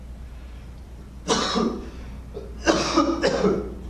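A man coughing: one cough about one and a half seconds in, then a longer run of several coughs near the end.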